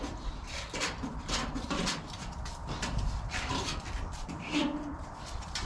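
Irregular rustling and scattered clicks from handling yellow Romex cable and fastening it up against a steel carport roof, with a few short faint squeaks.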